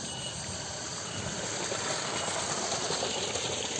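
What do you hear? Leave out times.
Cicadas droning steadily in a high-pitched chorus, with one pulsing note among the steady tones.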